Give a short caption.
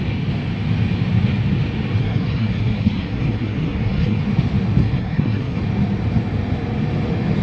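Coaches of the Bangalore Rajdhani Express running past on the adjacent track.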